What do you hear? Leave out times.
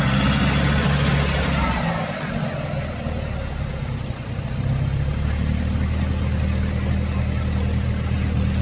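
Nissan Patrol Y61's ZD30 diesel engine revving repeatedly, pitch climbing and dropping several times, as the truck works through deep mud, its tyres spinning and churning the mud.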